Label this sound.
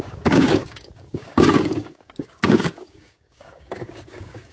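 digging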